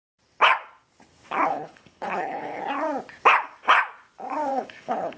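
A dog barking in a quick irregular series of sharp barks, with one longer drawn-out bark about two seconds in.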